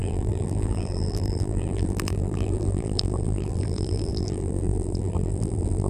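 Outdoor night background with a steady low rumble. A short, high, steady animal call repeats roughly every three seconds, and a few sharp clicks come near the middle.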